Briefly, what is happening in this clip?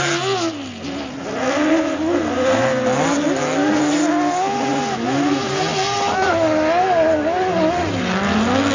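Several race-car engines revving hard on a dirt autocross track, their pitch climbing and dropping again and again through gear changes and corners, overlapping one another.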